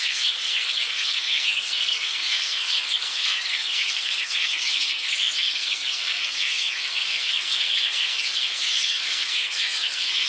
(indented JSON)
{
  "title": "CENA LIBERA/grande discussion avant l'hiver - Grande discussion avant l'hiver",
  "date": "2012-01-15 12:25:00",
  "latitude": "52.48",
  "longitude": "13.34",
  "altitude": "44",
  "timezone": "Europe/Berlin"
}